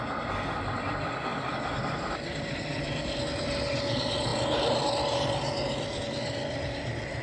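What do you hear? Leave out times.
Model railroad turntable rotating under its motor drive: a steady mechanical whine and hum with tones that slowly shift in pitch.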